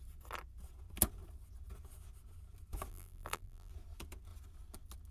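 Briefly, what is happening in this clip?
Hands handling and fitting together small 3D puzzle pieces: scattered light clicks and taps with soft scraping, over a steady low hum.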